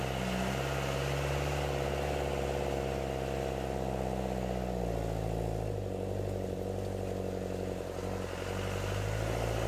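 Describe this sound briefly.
Off-road jeep's engine running under load on a rough track, its pitch shifting down and up a few times as the revs change.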